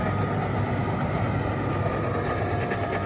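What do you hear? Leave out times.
Crawler bulldozer working dirt: its diesel engine runs steadily under load while the steel tracks clank and rattle.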